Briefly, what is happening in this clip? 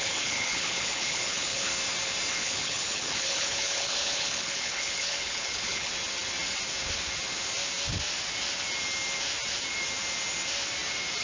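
Power grinder sharpening a steel lawn mower blade: a steady motor whine under the rasping hiss of the wheel on the steel.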